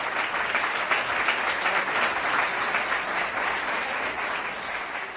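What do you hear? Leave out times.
Audience applauding, many hands clapping at once.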